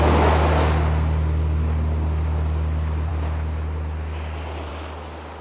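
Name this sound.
ocean waves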